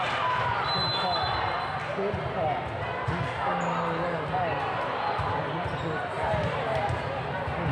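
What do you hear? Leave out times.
Busy indoor volleyball hall: many overlapping voices from players and spectators, with volleyballs being hit and bouncing on the courts and short high-pitched sounds now and then, all echoing in a large room.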